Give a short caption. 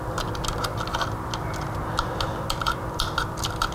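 Socket ratchet clicking rapidly as bolts are run in, in long runs of fast clicks broken by a couple of short pauses.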